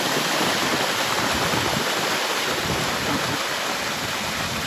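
A large body of water gushing out of a tarp-lined pickup truck bed over the tailgate and splashing onto the asphalt street. It starts suddenly and then runs on as a steady, loud rush.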